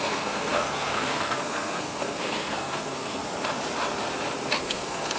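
Hands rubbing and smoothing paper on a plate mounting cylinder, a steady rustling hiss, with a few light clicks about four and a half seconds in.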